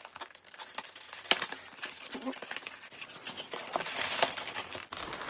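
Cardboard box being handled and its end flap prised open: faint, irregular scraping and rubbing of card with small clicks and taps.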